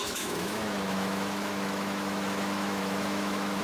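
Walk-behind lawn mower's small four-stroke engine starting and spinning up over about the first second, then running steadily at speed, being warmed up for an oil change.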